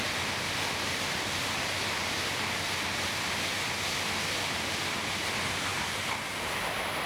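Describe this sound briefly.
16-car N700-series Shinkansen passing through a station at speed without stopping.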